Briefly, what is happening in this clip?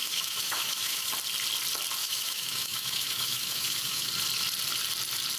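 Milkfish pieces shallow-frying in hot oil in a nonstick pan, sizzling steadily.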